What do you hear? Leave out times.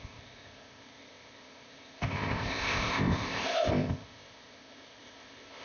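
Canister vacuum cleaner running with its open metal wand, sucking deflated rubber balloons off a carpet. The air rush surges in about ten loud, irregular hissing bursts as the tube meets the carpet and balloons are drawn in, a few with a short whistle.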